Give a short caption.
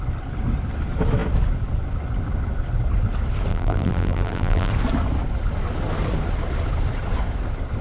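Steady low rumble aboard a fishing boat at sea, with wind buffeting the microphone.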